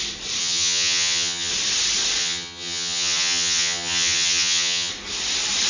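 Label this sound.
scrubbing pad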